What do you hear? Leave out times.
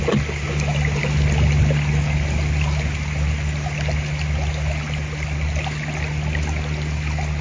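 Pellet airgun firing: four sharp cracks.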